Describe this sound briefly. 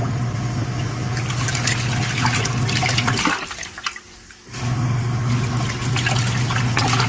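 Portable top-loading washing machine in its wash cycle.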